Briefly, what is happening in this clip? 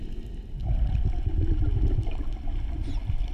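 Underwater water noise picked up by a camera in its housing.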